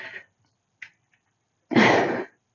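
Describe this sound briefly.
A woman's forceful breathing during heavy kettlebell farmer squats, in time with the reps.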